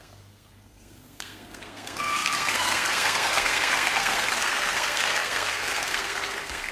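Audience applauding, starting faintly about one and a half seconds in, swelling to full applause by about two seconds in, and easing off slightly near the end.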